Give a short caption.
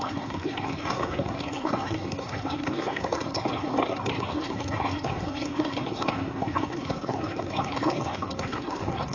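Water running and trickling steadily in a fish pond, with many small drips and splashes and a steady hum underneath.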